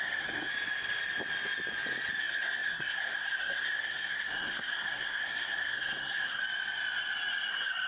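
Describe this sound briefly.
Trenitalia 'Swing' diesel multiple unit passing close by.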